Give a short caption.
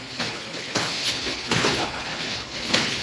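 Boxing-glove punches landing with irregular slaps and thuds as several pairs spar at once, mixed with foot shuffles on the mats and indistinct voices in a small room.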